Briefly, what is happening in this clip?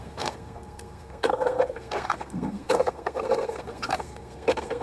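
Plastic and sheet-metal oscilloscope case being handled and fitted back together by hand: scattered light clicks, taps and scraping rustles at irregular intervals.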